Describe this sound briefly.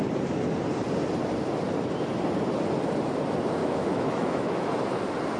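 Ocean surf breaking and washing up a beach: a steady, continuous rush of waves.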